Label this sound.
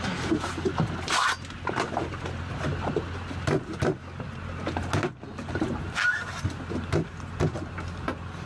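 machete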